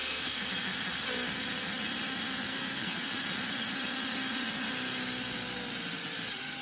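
Power drill running at speed with a step drill bit cutting through a stainless steel stove wall, steady throughout, then stopping suddenly at the end.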